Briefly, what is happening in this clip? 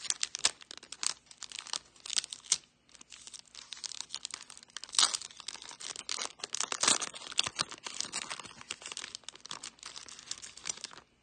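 Foil wrapper of a 2018 Panini Select football card pack being torn open and crinkled.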